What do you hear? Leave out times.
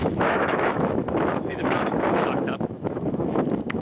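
Wind from an approaching dust storm buffeting the microphone in irregular gusts.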